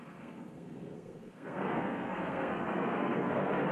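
Turboprop aircraft in flight: a steady rush of engine and propeller noise that becomes clearly louder a little under two seconds in.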